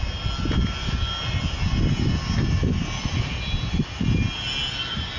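Steady high whine of a distant aircraft turbine running on the apron, heard as several thin held tones. Over it, gusty wind buffets the microphone with an uneven low rumble.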